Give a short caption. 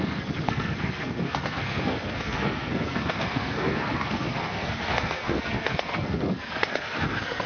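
Miniature railway train running along the track: a steady rumble of wheels on rail with scattered irregular clicks, under a rush of wind on the microphone.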